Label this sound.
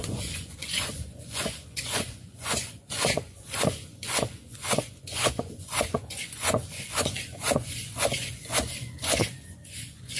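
kitchen utensil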